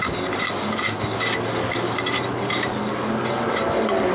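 Light metallic clicks and ticks, a few a second and irregular, as a nut is turned by hand onto the threaded shaft that holds a double-groove belt pulley.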